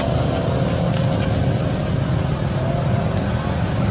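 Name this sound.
ambient noise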